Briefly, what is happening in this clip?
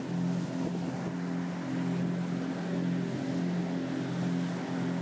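Twin Honda four-stroke outboard motors running steadily at cruising speed, a constant engine drone over the rush of churning wake water and wind.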